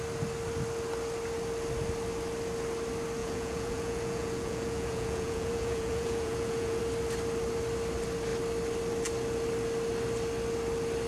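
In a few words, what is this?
tone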